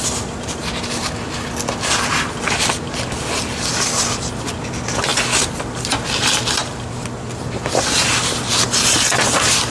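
Paper pages of a handmade junk journal being turned one after another, a run of short swishing and rustling page turns with a few light taps.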